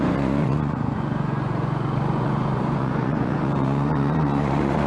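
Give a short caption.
Motorcycle engine idling with an even beat in stop-start traffic.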